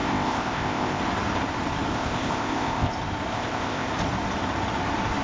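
Diesel engine of a stopped semi-truck idling close by: a steady, unbroken rumble with a thin steady tone above it.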